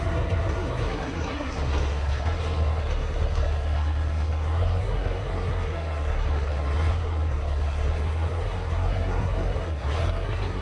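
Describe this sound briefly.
Farm tractor engine running steadily, driving a Trioliet vertical feed mixer wagon as it mixes and unloads a batch of cattle feed.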